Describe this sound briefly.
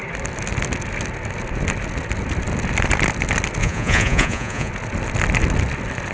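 Wind rushing over the microphone and the hiss of road-bike tyres on asphalt while riding in a bunch of racing cyclists. Scattered sharp clicks and knocks from the bikes.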